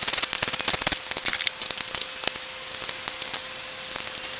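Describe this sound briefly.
Small metal clicks, taps and scrapes of a hand tool and fingers working on a lawn mower engine as parts are taken off it.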